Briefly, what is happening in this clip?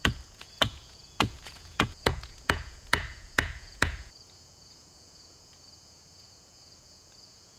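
Insects buzzing steadily in summer woodland.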